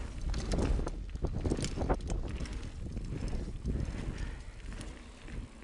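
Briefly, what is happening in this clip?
Dartmoor Primal 29er hardtail mountain bike descending a dirt trail at speed: tyres rolling on packed dirt and leaves, with frequent knocks and rattles from the bike over bumps and wind rumbling on the microphone.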